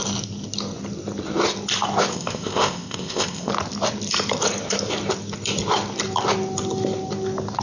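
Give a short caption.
Close-miked chewing and mouth sounds of someone eating rice and curry by hand.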